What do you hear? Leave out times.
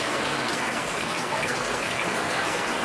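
Heavy rain falling steadily: a dense, even hiss with scattered sharp drop ticks.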